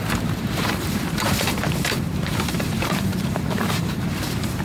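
A folding camp chair being opened out: a few scattered light clicks and knocks from its metal frame, over a steady low background.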